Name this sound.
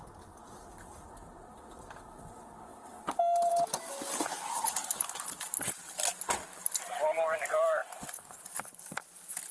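siren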